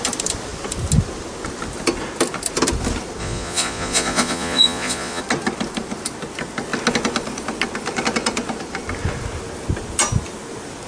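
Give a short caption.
Quick irregular metal clicks and rattles, in clusters, from a steel hive-lifting trolley with a hand-cranked cable winch.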